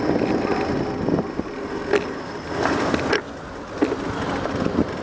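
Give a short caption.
Riding noise of a bicycle on a city street as picked up by a bike-mounted camera: a steady rumble of tyres on pavement and passing traffic, with a few sharp knocks and rattles as the bike goes over bumps and a thin high whine that comes and goes.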